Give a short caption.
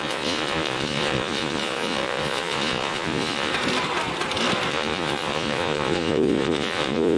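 Two small two-stroke scooter engines, a 1961 WFM Osa M50 and a 1984 Vespa PK 90, running at low speed with uneven revving, growing louder as they come closer.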